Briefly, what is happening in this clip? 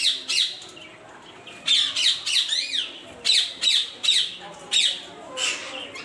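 Caged ring-necked parakeets squawking.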